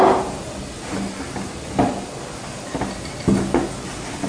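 Hands mixing and kneading crumbly dough with flour in a glass bowl, with a few soft knocks of hand and dough against the glass.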